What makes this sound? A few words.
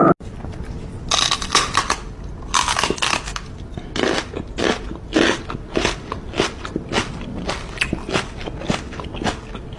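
dog growl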